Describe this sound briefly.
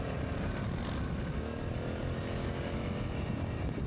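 ATV engine running under way.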